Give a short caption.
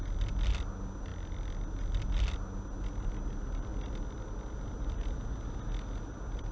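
Car driving in city traffic, heard from inside the cabin.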